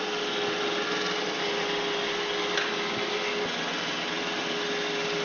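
iRobot Roomba j7 robot vacuum running across a tiled floor: a steady motor and fan whir with a constant mid-pitched hum.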